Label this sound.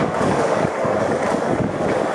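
skateboard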